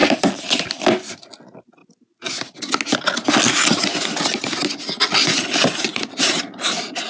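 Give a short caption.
Perforated cardboard door of an advent calendar being torn and pried open by hand: four bursts of ripping and scraping card.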